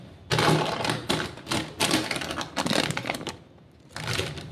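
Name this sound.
parchment paper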